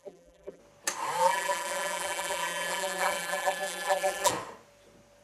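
Car windscreen-washer pump running under power for about three and a half seconds: a steady whir that rises briefly in pitch as the motor spins up, then cuts off suddenly. It is pumping liquid out through its hose now that the air in the line has been cleared. A few light clicks come just before it starts.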